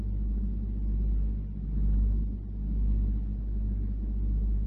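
Steady low electrical hum with a faint low rumble that swells and fades about once a second: the background noise of the talk's recording.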